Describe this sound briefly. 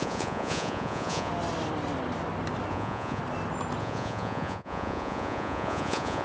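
Tennis ball struck by rackets and bouncing on a hard court.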